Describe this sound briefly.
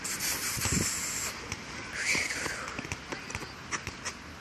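Basketball being dribbled on a rubber court surface.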